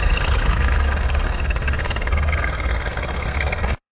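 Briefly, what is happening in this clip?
Small boat's engine running steadily at cruising speed, with a dense rapid pulse.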